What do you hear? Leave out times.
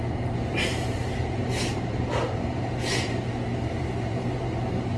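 A man breathing out in several short, sharp hissing breaths while doing dumbbell sumo goblet squats, over a steady low hum.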